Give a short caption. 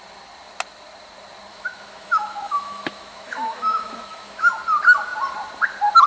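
Birds calling in three bouts of clear, descending whistled notes. The last bout is longer and denser, with several birds' notes overlapping.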